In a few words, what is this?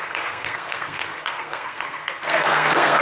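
applause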